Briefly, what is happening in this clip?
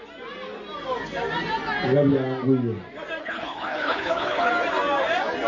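A man speaking into a microphone amid crowd chatter.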